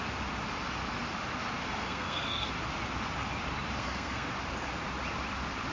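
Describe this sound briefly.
Steady outdoor background noise like distant road traffic.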